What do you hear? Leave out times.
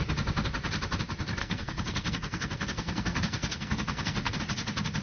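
Bulleid Battle of Britain class three-cylinder steam locomotive passing under steam with its coaches, a loud mix of exhaust chuffs, steam hiss and wheel noise.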